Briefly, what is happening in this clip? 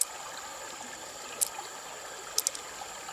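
Shallow river trickling steadily.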